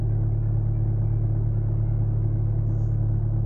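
Renault Mégane III dCi diesel engine idling steadily just after a cold start in hard frost, heard from inside the cabin as an even low rumble.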